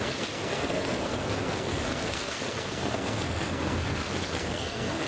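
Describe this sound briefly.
Double-stack intermodal container cars of a BNSF freight train rolling past, with a steady, unbroken noise of wheels running on the rails.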